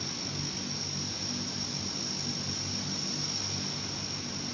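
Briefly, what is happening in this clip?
Turboprop engines of a Lockheed L-188 Electra airtanker idling steadily with propellers turning: a constant high whine over a low hum. The engines are left running while the tanker is reloaded in the pit.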